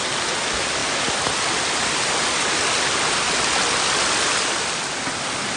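Rushing water of a gorge stream: a steady hiss that grows a little louder in the middle and eases off about four and a half seconds in.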